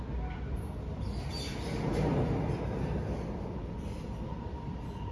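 Cabin noise of an Alstom Movia R151 metro train running on the line: a steady rumble of wheels on rail that swells about one and a half seconds in.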